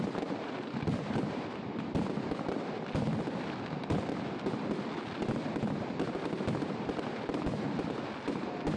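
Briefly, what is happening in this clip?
Fireworks finale: a dense, unbroken barrage of shell bursts and crackling.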